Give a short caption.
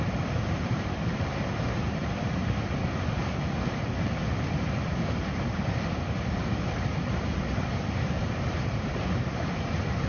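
Water rushing loudly and steadily over a low concrete weir and churning white in the pool below.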